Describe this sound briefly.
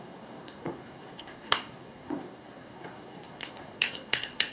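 Small metal parts of a CO2 replica revolver clicking and clinking as they are handled and fitted together by hand, in scattered clusters of sharp ticks.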